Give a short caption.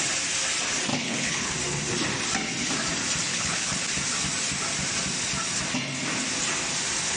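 Hot die-forging shop at work.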